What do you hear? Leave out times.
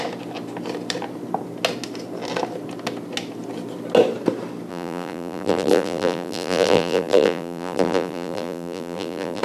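Handling of a plastic cup and thin coated wire: irregular small clicks, taps and crinkles.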